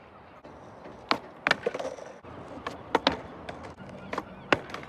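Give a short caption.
Skateboard being popped and flipped on asphalt again and again in kickflip attempts.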